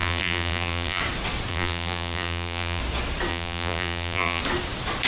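Pancake batter sizzling as it goes onto a hot hinged non-stick flip pancake pan, a steady thin hiss, with several light clicks of the utensil against the pan and bowl.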